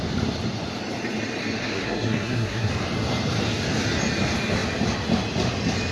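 Double-stack intermodal freight train cars rolling past close by: a steady noise of steel wheels running on the rails.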